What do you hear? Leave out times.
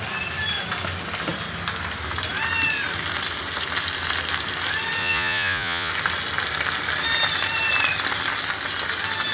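Whole marinated fish shallow-frying in oil on a large tawa: a steady sizzle and crackle.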